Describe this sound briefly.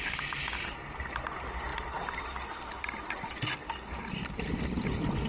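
Scuba diver breathing through a regulator underwater.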